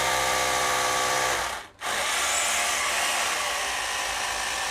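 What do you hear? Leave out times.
SDS rotary hammer drill in combined drill-and-hammer mode boring a 10 mm hole into a chunk of concrete.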